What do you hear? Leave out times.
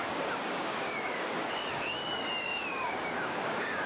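Ocean surf breaking and washing in, a steady loud rush.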